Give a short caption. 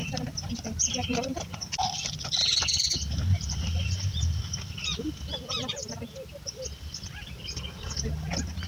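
Birds chirping intermittently in the surrounding trees, many short high calls scattered through, over a low, uneven rumble.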